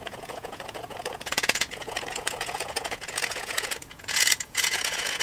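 Hand-operated metal flour sifter being worked, its mechanism clicking rapidly as flour and dry ingredients go through the mesh, with a short pause about three and a half seconds in.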